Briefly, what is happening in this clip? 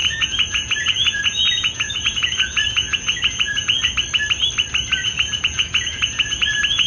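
A dense chorus of coquí frogs: many overlapping two-note chirps repeating without pause, over a steady high-pitched whine.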